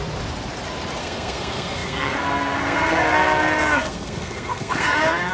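Cows mooing twice, two long moos, the second sliding down in pitch toward its end, over a steady low rumble.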